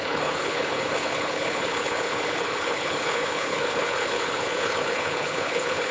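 Metal lathe running steadily while a turning tool cuts a groove into a large acrylic cylinder, peeling off long stringy plastic chips; a steady hum.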